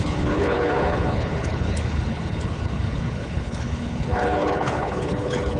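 Amtrak passenger locomotive's multi-chime air horn sounding two blasts, one near the start and one from about two-thirds of the way through, over the low rumble of the passing train.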